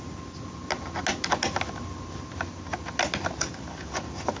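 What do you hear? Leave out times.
Light plastic clicks and taps of a Tandy Portable Disk Drive 2's battery compartment cover being opened and snapped shut, with fingers handling the drive's plastic case.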